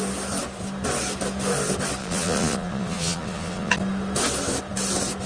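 Electric bench motor humming steadily while a wooden spoon is pressed against the abrasive wheel on its shaft, giving a rough hissing sanding noise that swells and fades as the spoon is worked. The sanding eases off briefly a little past the middle while the spoon is lifted off the spinning wheel.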